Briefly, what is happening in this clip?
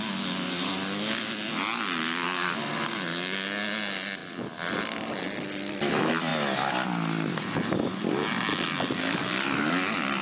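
Several small-bore 250cc-class motocross bikes racing, their engines revving up and falling back again and again as they accelerate, shift and back off through the turns, with more than one bike heard at once.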